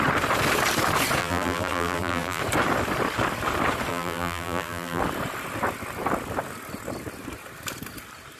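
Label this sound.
wind noise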